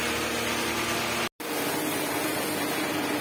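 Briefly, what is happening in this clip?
Shotcrete spraying machine running steadily, a loud continuous machine hum and rush.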